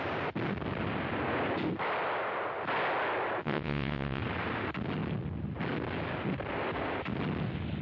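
88 mm flak guns firing: heavy shots every second or two over a continuous rumble of gunfire.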